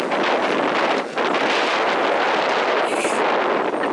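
Wind blowing across the camera microphone: a loud, steady rushing noise that dips briefly a little over a second in.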